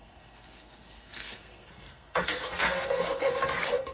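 Wooden spoon stirring and scraping cumin seeds around the bottom of a steel pot of hot ghee and oil, lightly toasting them. The scraping and clattering start about halfway through, with a ringing note from the pot.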